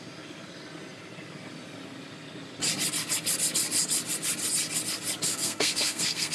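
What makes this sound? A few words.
hand sanding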